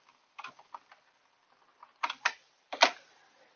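A few isolated clicks of computer controls: two faint ticks in the first second, then two pairs of sharper clicks in the second half.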